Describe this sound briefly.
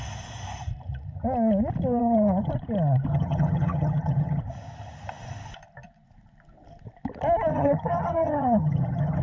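Scuba diver breathing through a regulator underwater.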